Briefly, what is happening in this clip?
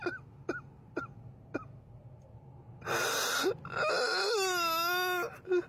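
A man crying.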